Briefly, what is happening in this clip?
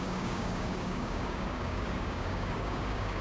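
Bus traffic: buses' engines running, a low hum under a constant hiss.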